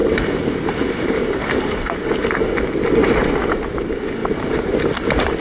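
Mountain bike rolling fast down a dirt trail. The tyres and frame give a steady low rumble, with scattered clicks and rattles as it rides over roots and rocks, and one sharper knock a little over one and a half seconds in.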